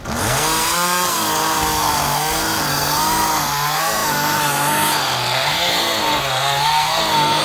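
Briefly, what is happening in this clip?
Chainsaw revs briefly and drops back.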